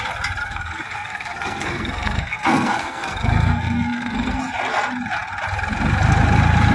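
Tractor engine running steadily under load as it pulls a rear-mounted implement through dry soil, cutting off abruptly near the end.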